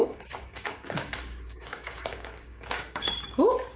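A deck of tarot cards being shuffled by hand: an irregular run of soft card clicks and slaps as the cards are cut and passed between the hands.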